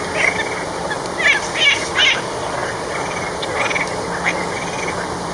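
Lakeside wetland ambience: frogs croaking and birds giving short, sharp high calls over a steady low drone, with the loudest cluster of calls about one and a half seconds in.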